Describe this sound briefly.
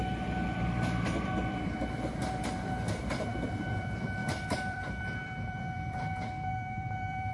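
A level-crossing warning alarm sounds steadily over the rumble of an approaching diesel train.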